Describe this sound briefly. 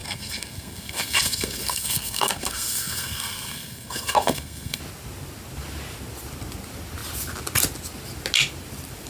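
Hands handling slime ingredients: clicks and crackles from plastic containers and foam beads, and sticky tearing as thick fluffy slime is pulled apart, in several short flurries.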